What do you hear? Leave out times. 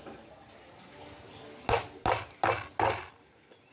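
Hammer driving nails into small wooden blocks.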